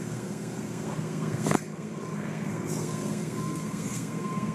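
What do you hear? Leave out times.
Automatic car wash heard from inside the car: steady machinery running with water spraying and cloth strips and brushes sweeping over the body, with a few sharp knocks.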